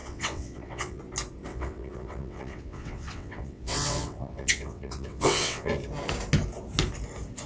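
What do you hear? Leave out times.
Scattered light clicks and taps of metal chopsticks and a spoon against bowls, with quiet chewing in between.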